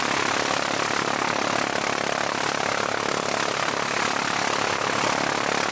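Propeller aircraft's piston engine running steadily, a constant even noise that does not rise or fall.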